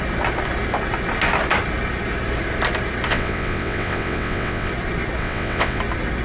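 Several sharp clicks and small clatters of an oscilloscope probe and test leads being clipped back onto the radio chassis, the loudest about two seconds in. Under them runs a steady hiss and hum from the tube shortwave receiver's speaker, tuned between weak stations.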